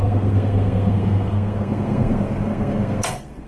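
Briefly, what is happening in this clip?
Spin-dryer motor of a Mito mini twin-tub washing machine running with a steady hum and rumble.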